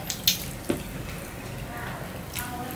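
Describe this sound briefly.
Fingers squishing and mixing rice with curry and dal on a steel plate, wet and sticky, with a few sharp clicks of fingers against the metal.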